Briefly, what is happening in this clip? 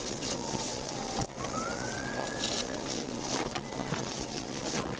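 Wind noise and rustling on a trooper's wireless microphone, with scattered clicks and knocks over a steady low hum.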